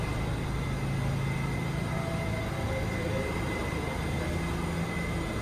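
Steady low rumble of city vehicles, with a faint, steady high whine running through it.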